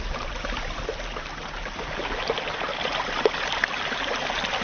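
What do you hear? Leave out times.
Water of a small rocky creek running over stones.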